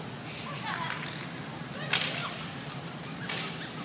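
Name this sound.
room ambience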